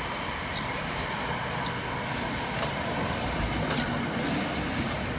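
NJ Transit commuter train, cab car leading, rolling along the platform with the rumble of its coaches growing slightly louder. A thin, steady high whine sounds over it from about a second in until near the end.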